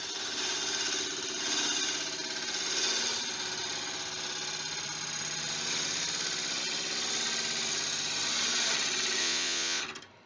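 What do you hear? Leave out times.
Turning gouge cutting into a wood blank spinning on a Laguna 1836 lathe: a steady shearing hiss of shavings over the lathe's hum.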